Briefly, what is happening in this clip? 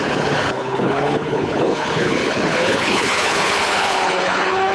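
Arctic Cat Panther 570 two-stroke twin snowmobile engine running under throttle as the sled spins in circles on its side.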